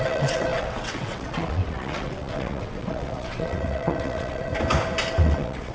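Telephone ringing with a warbling two-tone ring: one ring ends about half a second in and a second, longer ring sounds near the end, with a few soft footstep thuds underneath.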